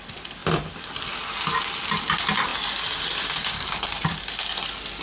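Mushroom omelette sizzling in hot oil in a nonstick frying pan, the crackling growing louder from about a second in as a spatula lifts and folds it over. A single knock sounds just before, under a second in.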